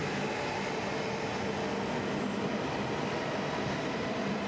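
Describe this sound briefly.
E6 and E5 series Shinkansen cars pulling out and gathering speed past the platform: a steady rush of the passing train with a faint motor whine rising slowly in pitch as it accelerates.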